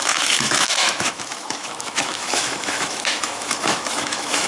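Cardboard box being torn open by a Jack Russell terrier's teeth and paw: ripping and scratching of cardboard with scattered sharp clicks, loudest in the first second and again near the end.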